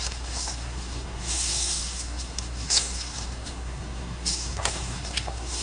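Thin paper pages of a coloring book turned and smoothed by hand: two soft rustles of paper sliding, one about one and a half seconds in and one near the end, with a few light ticks between them, over a faint steady low hum.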